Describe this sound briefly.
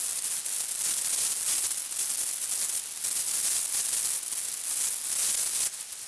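Steady high-pitched hiss from the night-vision riflescope's built-in recorder, with no distinct animal or other sounds.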